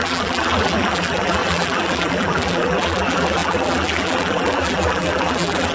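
Small Evinrude tiller outboard motor running steadily at cruising throttle, with rushing water and wind noise from the boat under way. The low engine drone drops away at the very end.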